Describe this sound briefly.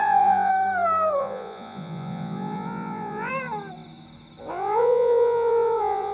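A dog howling.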